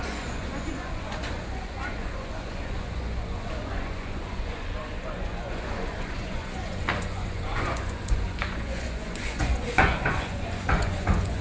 Su'ao Township, Yilan County - walking in the Market
Vegetable market next to the port, Zoom H4n+ Soundman OKM II